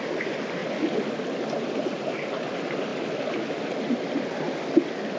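Mountain stream flowing: a steady rush of water with small gurgles, and one brief sharp click about four and a half seconds in.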